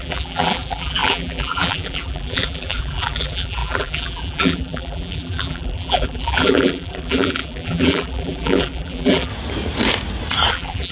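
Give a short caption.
Close-miked chewing of crunchy freezer frost.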